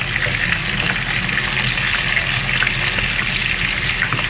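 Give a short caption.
Flour-dredged pork strips frying in oil in a skillet: a steady sizzle and crackle.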